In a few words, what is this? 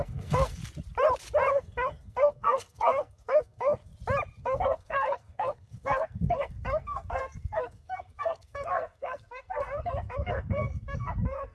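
hounds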